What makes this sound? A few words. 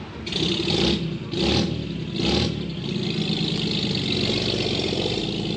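car engine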